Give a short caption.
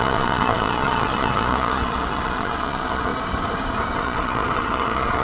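Zontes T310 motorcycle's single-cylinder engine running steadily under way, heard from on the bike together with a steady rush of wind and road noise.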